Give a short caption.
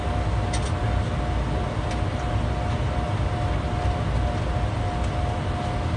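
Steady flight-deck noise of a Bombardier Challenger 350 jet descending on approach: a constant rumble of airflow and engines with a steady hum tone.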